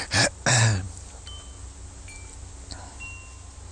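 A man's laugh in the first second, then faint wind chimes: a few separate ringing tones at different pitches, over a low steady hum.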